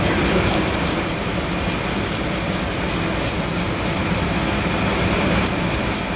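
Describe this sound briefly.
Kitchen knife scraping the scales off a marbled rockfish on a cutting board.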